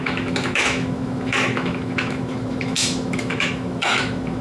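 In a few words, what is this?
drywall gun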